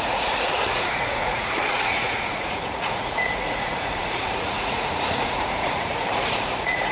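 1/8-scale electric RC buggies running on a dirt off-road track: a steady hiss of tyres and motors with two brief faint whines. A sharp knock about six seconds in, typical of a buggy landing a jump or hitting the track border.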